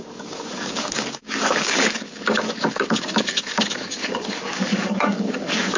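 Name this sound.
impact wrench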